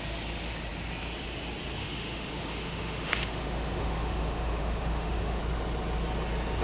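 Audi A4 B8's 2.0 TDI CAGA four-cylinder diesel engine idling steadily, heard at the twin exhaust tailpipes; it gets a little louder about halfway through. There is a brief click about three seconds in.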